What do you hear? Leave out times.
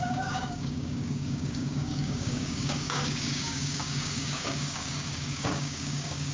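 Curries sizzling in pans over high gas flames, with a spoon stirring and tapping against the metal pans over a steady low drone from the range and extraction hood.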